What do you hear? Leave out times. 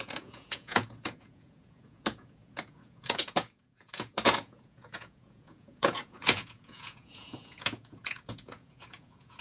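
Dell Studio 1535 laptop keyboard being pried out of its plastic bezel and lifted by hand: irregular clusters of sharp plastic clicks and snaps, with keys clattering as it is handled.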